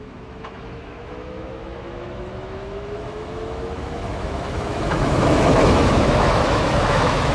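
A DB Regio Stadler Flirt 3 (Br 429) electric multiple unit approaches and passes close by. At first there is a faint whine rising in pitch. From about four and a half seconds in, the loud rolling noise of its wheels on the rails takes over as it goes by.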